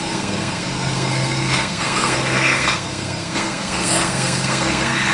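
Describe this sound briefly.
Metal lathe running steadily while a hand-held tool scrapes against the spinning copper workpiece, with scattered clicks and a thin high squeal at a few points.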